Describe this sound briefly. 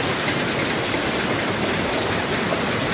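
Steady hiss of rain falling.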